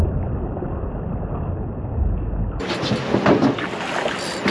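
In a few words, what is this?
boat hull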